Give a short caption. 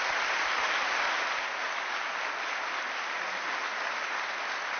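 A large audience applauding.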